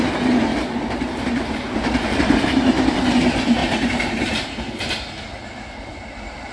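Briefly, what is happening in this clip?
Indian express train hauled by an electric locomotive passing at high speed.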